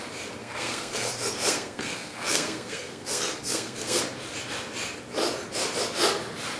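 Choir singers sniffling in turn as part of a choral piece imitating crying: many short, faint sniffs, irregular and overlapping, passed from voice to voice like a canon.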